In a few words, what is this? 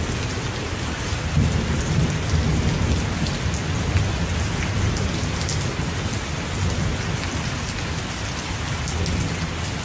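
thunderstorm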